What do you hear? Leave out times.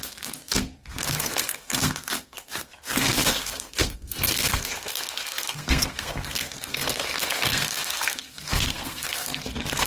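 Crunchy slime packed with foam beads being stretched, folded and squeezed by hand: dense crackling and popping of the beads and trapped air, coming in bursts with each squeeze and pull, with short pauses between.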